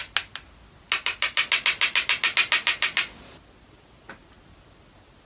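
Quick, evenly spaced light clicks from a makeup brush worked against a small plastic powder pot: a short run, then a faster run of about twenty clicks over some two seconds that stops just past the middle.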